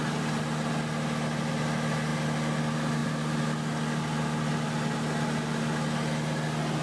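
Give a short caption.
Cessna 172's piston engine and propeller droning steadily in flight, heard inside the cabin.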